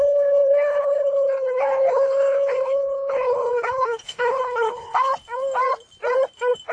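Several beagles baying on a rabbit's trail: long, drawn-out bawls from overlapping dogs in the first half, then a run of short chop barks, about two a second.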